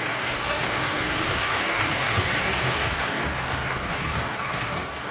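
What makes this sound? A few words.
toy train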